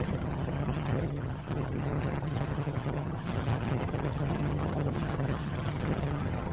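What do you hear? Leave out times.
Windsurf board planing fast over choppy water, a steady rush and slap of water and spray, under heavy wind buffeting on the microphone.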